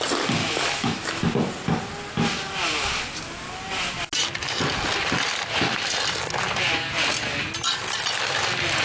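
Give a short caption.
Crabs being stirred and tossed with a metal wire skimmer in an aluminium pot: shells clattering, and metal clinking and scraping against the pot, in a quick run of clicks and knocks.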